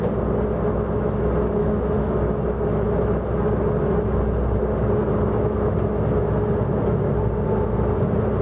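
Kantō Railway KiHa 102 diesel railcar running, heard inside the car beside the driver's cab. There is a steady, even drone of engine and running gear, with a constant mid-pitched tone over a low rumble.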